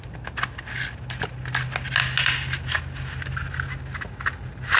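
Small clicks and rubbing from hands turning the plastic recoil pulley of a Husqvarna 440 starter cover, winding the pull rope on to charge the recoil spring. A few sharper clicks come about two seconds in and a louder one near the end.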